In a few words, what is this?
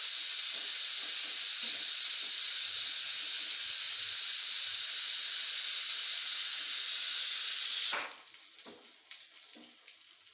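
deep frying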